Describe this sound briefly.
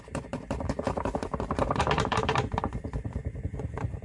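A few light knocks.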